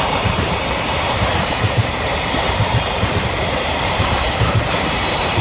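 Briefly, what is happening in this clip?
A long freight train of container flat wagons rolling past at speed: a steady rumble of steel wheels on rail with irregular clickety-clack as the wheels cross rail joints.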